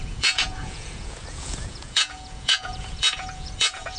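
Hammer blows on a steel rebar target frame, driving it into the ground. Two quick strikes, then after a pause four more about half a second apart, each with a short metallic ring.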